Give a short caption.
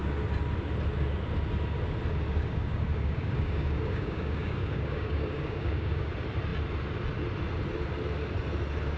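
Vintage all-steel passenger carriages of a heritage train rolling past: a steady rumble of wheels on the rails.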